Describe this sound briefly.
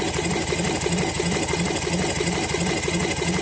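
Stuart Turner 3-horsepower Swan steam engine running steadily on compressed air, with a fast, even mechanical beat.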